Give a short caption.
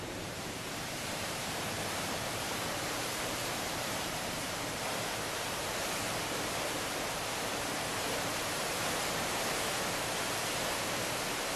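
A steady low hum of the Queen of Oak Bay's machinery with faint steady tones.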